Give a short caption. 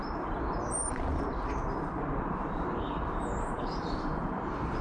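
Small garden birds chirping and calling at intervals, short high notes and trills scattered through, over a steady outdoor background hiss with a few light clicks.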